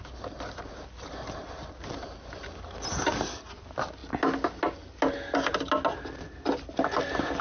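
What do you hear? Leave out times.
Hands working a wiring harness and its plastic wire ties and clips against a car's interior body panel.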